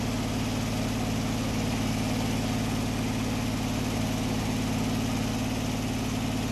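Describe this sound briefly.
The engine powering a circular sawmill runs steadily without cutting.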